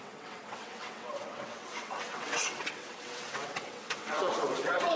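Indistinct men's voices talking in a large hall, with a few sharp smacks of punches landing on focus mitts, the clearest about two seconds in.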